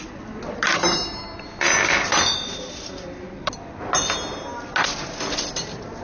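Crockery, glasses and cutlery clinking and clattering: about six sharp knocks, each with a brief glassy ring, roughly a second apart over a soft background. The sound stops abruptly near the end.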